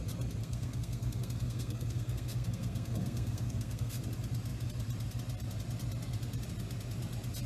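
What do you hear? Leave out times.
General Electric B36-7 diesel locomotive running at low speed as it moves flatcars over a grade crossing.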